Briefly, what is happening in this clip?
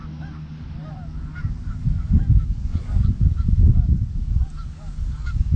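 Canada geese honking.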